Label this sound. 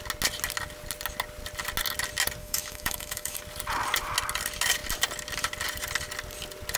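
metal shield can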